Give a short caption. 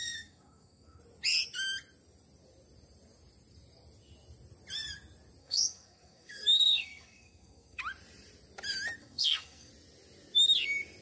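Oriental magpie-robin (kacer) singing.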